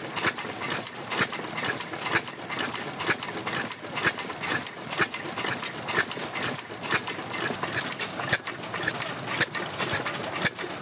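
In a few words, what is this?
stationary engine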